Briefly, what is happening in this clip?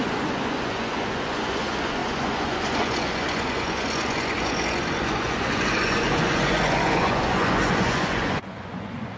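Whitewater river rapids rushing, a loud steady noise of churning water.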